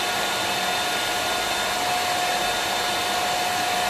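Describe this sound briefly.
Electric hand mixer running steadily at one speed, a constant motor whine, its beaters whipping instant cappuccino, sugar and hot water in a glass into dalgona coffee foam.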